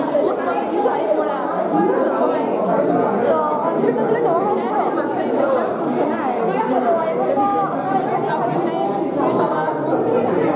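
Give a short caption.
Several voices talking over one another: continuous chatter with no pause.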